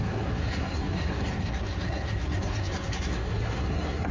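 Small paintbrush rubbing and scratching in short strokes across a painted wooden cutout, working in a dark aging finish. Two sharp clicks come near the end.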